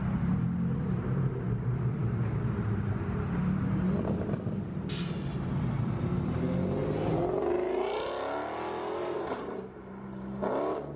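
Car engines rumbling as cars pull out, then one revving and accelerating away with its pitch climbing over a couple of seconds, and a second shorter rev about ten and a half seconds in.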